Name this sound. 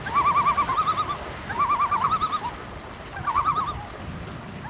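bird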